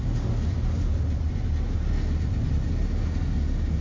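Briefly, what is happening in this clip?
Harbour ferry's diesel engines running with a steady low rumble, over the rush of churning water in the propeller wash behind the stern.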